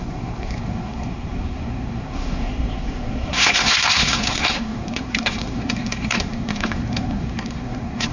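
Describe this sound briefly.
Kitchen prep handling noises: bursts of rustling and crinkling, small wet liquid sounds and light utensil knocks.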